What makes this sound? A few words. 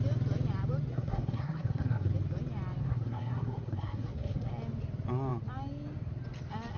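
vehicle engine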